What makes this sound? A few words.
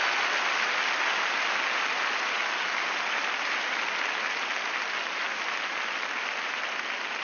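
audience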